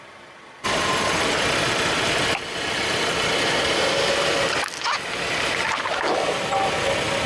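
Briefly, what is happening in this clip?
A car creeping on asphalt.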